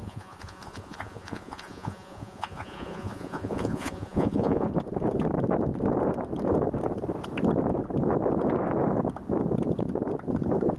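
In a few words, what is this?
wind noise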